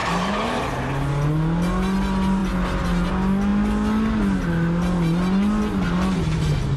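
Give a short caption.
Car drifting on dry asphalt. Its engine is held at high revs, the pitch rising and falling as the throttle is worked, over the squeal and hiss of sliding tyres.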